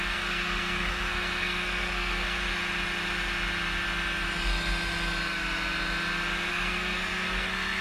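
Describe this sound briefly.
The Rotax engine and propeller of a powered parachute running steadily in cruise, the pitch drifting slightly up and down. Wind buffets the microphone a few times.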